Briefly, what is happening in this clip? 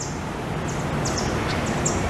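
Birds calling outdoors.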